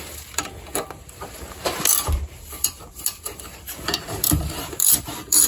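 Ratchet wrench with a 15 mm socket clicking in irregular short spurts as the front brake caliper bracket bolts are run in.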